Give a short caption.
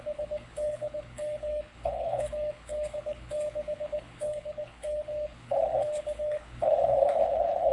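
Morse code sidetone from a radio keyer, a steady mid-pitched beep, sent with a 3D-printed mini iambic paddle: runs of short, even dits broken by a few longer dahs, with faint clicks of the paddle levers.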